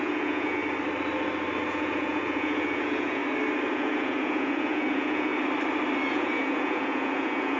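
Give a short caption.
Valtra tractor's diesel engine running steadily under way, heard from inside the closed cab as an even, unbroken drone.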